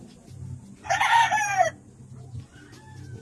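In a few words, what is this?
rooster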